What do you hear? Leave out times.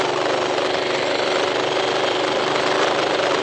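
Mini bike engine running steadily under way over loose desert gravel, with wind buffeting the microphone.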